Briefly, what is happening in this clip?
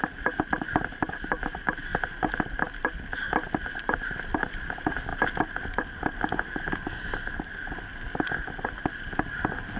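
Mountain bike riding over a dirt trail, with continual clatter and rattling of the bike and handlebar-mounted camera over the bumps and the tyres rolling on the dirt.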